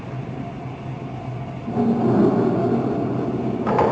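Low rumbling soundtrack ambience over a steady hum. It swells louder about halfway through, and a sharp knock comes near the end.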